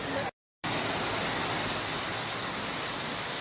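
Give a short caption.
Heavy rain pouring down onto a flooded street and foliage: a loud, steady hiss of falling water.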